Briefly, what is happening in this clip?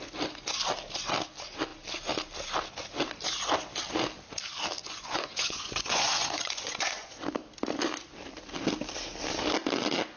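Crushed ice being bitten and chewed close up.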